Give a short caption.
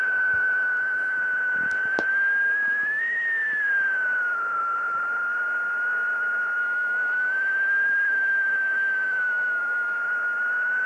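A Yaesu FT-290R transceiver in CW mode plays a received carrier from its speaker as a whistling beat-note tone over receiver hiss.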